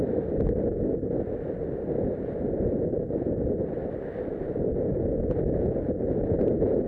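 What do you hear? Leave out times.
Wind rushing over the microphone of a camera on a moving motorcycle, with the motorcycle running under it as a steady, even rumble.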